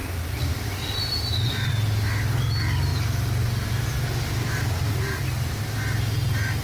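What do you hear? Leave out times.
Steady low rumble of wind buffeting the phone's microphone.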